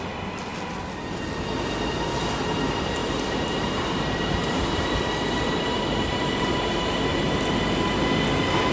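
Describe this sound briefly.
Multiple-unit train running into the station and close past.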